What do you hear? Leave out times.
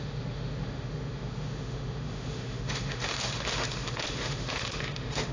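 Crinkling of a silver plastic mailer bag being picked up and handled.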